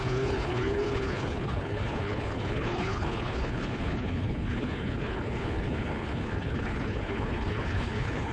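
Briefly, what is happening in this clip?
Snowmobile engine running under way on a trail, over a steady low rumble.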